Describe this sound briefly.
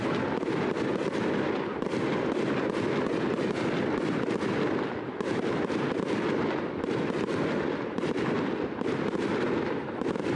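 Fireworks display going off in a dense, unbroken barrage.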